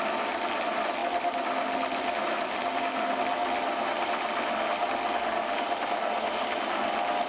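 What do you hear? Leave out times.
TV-6 screw-cutting lathe running with its feed shafts turning: a steady mechanical whir of the motor and gearbox with a constant whine.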